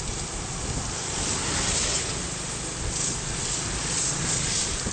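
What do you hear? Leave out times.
Loud wind rushing and buffeting over the microphone, mixed with engine and tyre noise from a vehicle travelling along a road.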